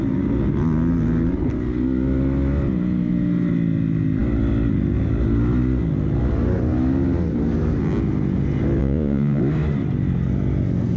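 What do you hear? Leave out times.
Honda CRF250 dirt bike's single-cylinder four-stroke engine revving up and falling back over and over as it is ridden hard around a dirt motocross track, the pitch rising on the straights and dropping into the turns.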